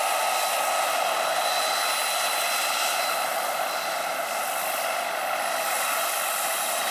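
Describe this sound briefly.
Jakadofsky Pro 6000 model gas turbine of a large RC Gazelle helicopter running with a steady high whine and the rush of the spinning main rotor.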